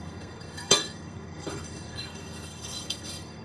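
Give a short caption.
Metal kitchen utensils clinking against a steel kadai and stovetop: about five sharp clinks with short ringing.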